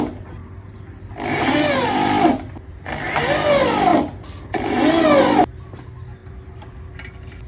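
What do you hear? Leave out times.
Electric drill driving screws into a subwoofer cabinet's terminal plate, run in six short bursts whose motor whine rises and falls in pitch.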